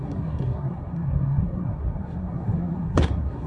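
Stunt scooter's wheels rolling on asphalt with a steady low rumble, then one sharp clack about three seconds in as the scooter lands a flatground flip trick.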